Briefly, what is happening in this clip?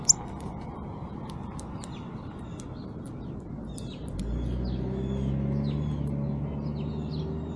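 Small songbirds chirping and calling.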